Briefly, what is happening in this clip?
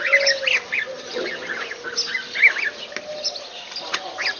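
A flock of young African goose goslings calling continuously while feeding.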